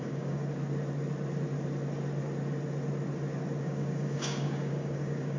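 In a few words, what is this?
machine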